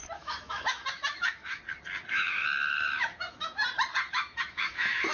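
Rapid bursts of laughter with a high-pitched scream held for about a second in the middle.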